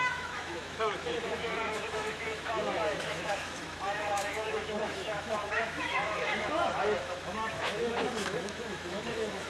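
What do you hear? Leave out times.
Several men's voices talking over one another, indistinct.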